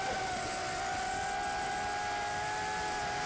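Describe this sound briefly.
Motors and 5-inch propellers of a 4S racing quadcopter whining steadily in fast low flight.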